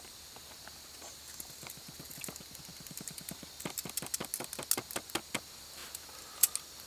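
A spoon stirring rehydrating chicken fried rice in a foil food pouch: a run of crinkling, scraping clicks, about four or five a second, that stops a little past halfway. A few single footsteps on dry grass follow near the end, over steady crickets.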